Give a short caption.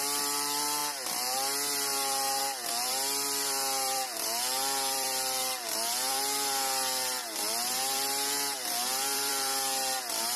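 Petrol two-stroke chainsaw ripping lengthwise through a large log, running under full throttle.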